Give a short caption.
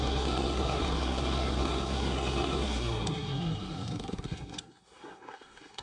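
A 50cc two-stroke moped engine running under way, its pitch rising and falling with the throttle.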